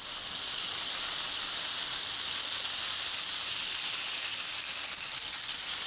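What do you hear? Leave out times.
Hogweed-stalk rain stick tilted upright.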